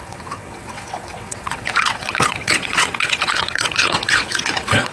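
A dog chewing and crunching something hard, a quick run of crunches starting about two seconds in.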